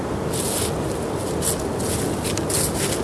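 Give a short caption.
Fallen autumn leaves rustling and crackling irregularly underfoot as a person shifts and turns in deep leaf litter, over a steady outdoor background hum.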